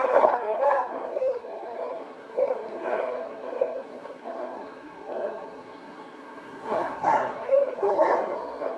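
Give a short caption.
Dogs in a shelter kennel block barking and yipping, with some whimpering between barks.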